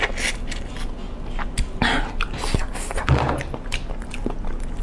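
Close-miked eating sounds of a raw-marinated black tiger prawn: the shell is bitten and sucked at, then cracked and peeled apart by hand, giving a run of sharp crackles and wet clicks.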